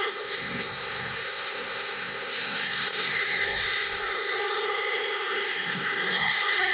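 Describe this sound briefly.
Dremel rotary tool with a cutoff wheel cutting into the steel frame of a hole punch: a steady high motor whine whose pitch sags each time the wheel is pressed into the metal and recovers as it eases off.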